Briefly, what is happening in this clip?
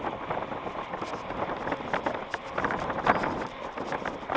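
Mountain bike ridden fast over tarmac, heard through a head-mounted camera: wind rushes over the microphone, with tyre noise and many small rattling clicks from the bike.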